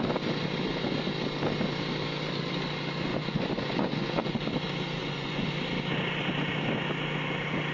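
Motorcycle engine running at a steady cruising speed, heard from the passenger seat, with wind and road noise over a constant low hum.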